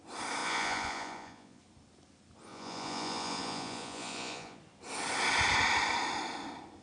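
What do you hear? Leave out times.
A woman's slow, deep yoga breathing, audible air drawn in and let out in long alternating breaths, about three full breaths.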